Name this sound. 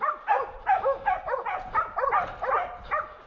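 dog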